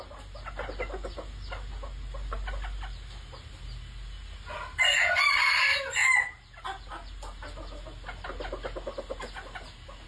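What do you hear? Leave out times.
Red junglefowl rooster of the white-eared form crowing repeatedly.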